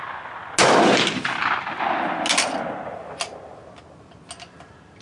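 A single shot from a K31 Swiss straight-pull rifle in 7.5x55 Swiss about half a second in, very loud, ringing out for about two seconds under the covered firing line. It is followed by a few sharp metallic clicks as the straight-pull bolt is worked.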